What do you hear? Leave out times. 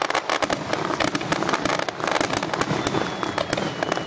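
Fireworks display.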